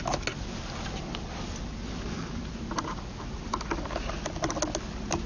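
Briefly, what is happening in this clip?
Scattered small clicks and crackles of a soft plastic fuel squeeze bottle being handled and squeezed while its tube fills a model diesel engine's tank, over a faint steady background.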